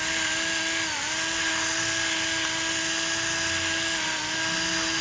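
Small electric pepper mill's motor running as it grinds black pepper: a steady whine over a gritty hiss, dipping briefly in pitch twice.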